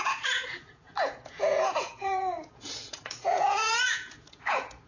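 Baby laughing hysterically in repeated short bursts, with a longer warbling laugh about four seconds in.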